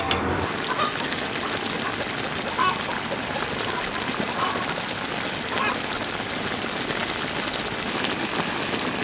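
Red-braised pig trotters and tofu skin simmering in a large wok, a steady bubbling hiss full of fine pops. A few quick metal clinks of a utensil against the wok at the very start.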